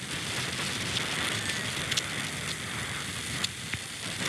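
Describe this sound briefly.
Storm runoff rushing out through a breached beach sand berm along a freshly eroded sand bank: a steady wash of moving water with many small crackling ticks.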